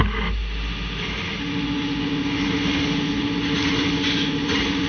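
CNC turning centre machining a spinning crankshaft under coolant spray: steady machine running noise, with a louder low rumble in the first second and a steady held tone from about one and a half seconds in.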